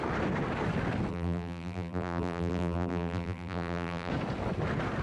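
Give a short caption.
Wind rushing over a helmet-mounted camera's microphone during a fast mountain-bike descent on a dirt trail, with irregular knocks and rattles from the bike over the bumps.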